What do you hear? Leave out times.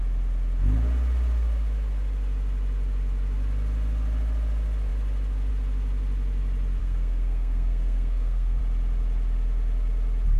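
Mazda Miata NB four-cylinder engine idling through a newly installed Cobalt dual exhaust.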